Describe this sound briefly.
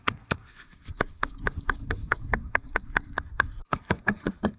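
Hand-held stone pounding long green leaves against a weathered dead log.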